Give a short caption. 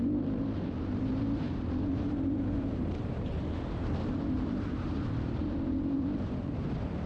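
2012 KTM 500 EXC dirt bike's single-cylinder four-stroke engine running under changing throttle while being ridden on a trail.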